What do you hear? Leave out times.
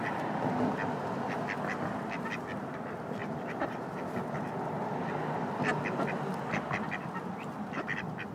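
A flock of mallard ducks feeding at close range.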